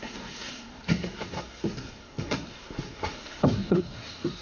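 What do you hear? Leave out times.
Knocks and taps from OSB wall panels being fitted against wooden framing.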